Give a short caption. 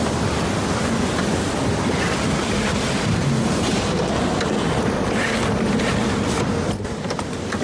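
Fruit-packing line machinery running: conveyor belts and packing machines give a steady hum with a faint steady tone.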